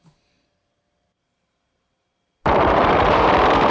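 A few faint clicks, then about two and a half seconds in a sudden, loud, continuous din of gunfire and explosions cuts in abruptly and keeps going.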